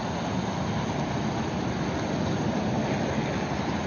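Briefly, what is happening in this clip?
Steady city road traffic: cars, vans and diesel buses driving past on a multi-lane street, engine hum and tyre noise blending together.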